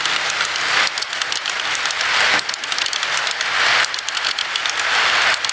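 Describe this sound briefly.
HO scale model freight train rolling past on plastic-roadbed sectional track.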